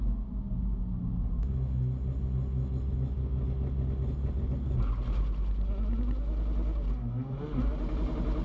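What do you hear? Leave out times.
Turbocharged LS/VTEC engine of a 1995 Honda Civic hatchback, heard from inside the cabin, accelerating hard.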